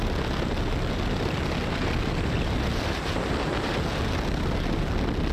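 Steady wind rush buffeting the microphone, mixed with engine and road noise, as a Yamaha R15 motorcycle cruises in sixth gear at about 70 km/h.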